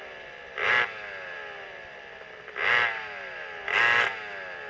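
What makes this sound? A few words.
kart engine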